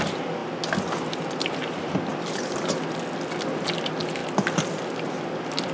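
Silicone spatula stirring a thick, creamy mixture in a stainless steel bowl: soft wet squishing, with a few faint clicks.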